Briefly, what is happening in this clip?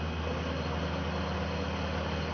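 John Deere 6200 tractor's four-cylinder diesel engine running steadily as the tractor drives at low speed.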